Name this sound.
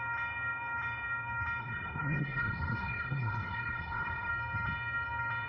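crossing bell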